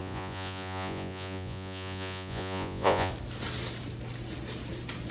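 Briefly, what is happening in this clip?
A cardboard box being opened by hand and a plastic bag pulled out of it: quiet rustling and handling.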